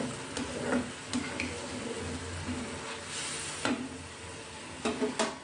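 A silicone spatula stirring a thick, simmering mustard curry in a nonstick pan, with a string of light scrapes and taps against the pan over the cooking noise.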